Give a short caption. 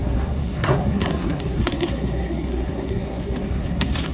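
Excavator's diesel engine running steadily under load, with bursts of clanks and rattles as rock and soil are loaded into a dump truck.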